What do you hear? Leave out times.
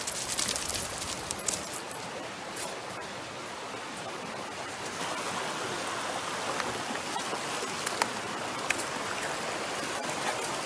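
Mountain stream water running steadily over rocks.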